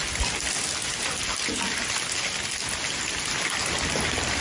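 Light rain falling on a shallow creek: a faint, even hiss with many small scattered drops.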